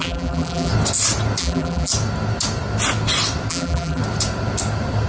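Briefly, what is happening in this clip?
Boiled crawfish shells cracking and snapping as they are pulled apart by hand, mixed with close-up sucking and smacking from eating them, in a run of irregular sharp clicks.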